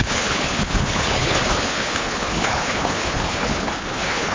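Wind gusting across the microphone over the steady wash of choppy open water.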